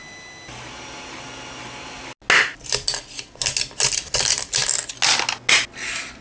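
Sharp, irregular clicks and clacks of hard plastic: 3D-printed letters being pried off a 3D printer's print bed with a plastic scraper and set down on a wooden board. It starts about two and a half seconds in, after a faint hum.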